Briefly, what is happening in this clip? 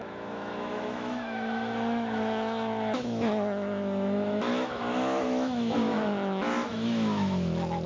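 Mercedes 190E 2.5-16 Evo I race car's naturally aspirated four-cylinder engine revving hard, its pitch climbing and dropping again and again through throttle blips and gear changes, with tyres squealing at times.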